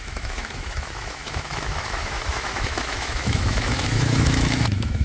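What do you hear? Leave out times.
Wind rumbling on the microphone.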